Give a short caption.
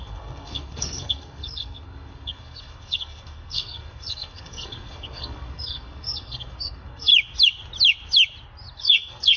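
Baby chicks peeping: short, high, falling peeps, often in quick runs of three to five, over a faint low hum.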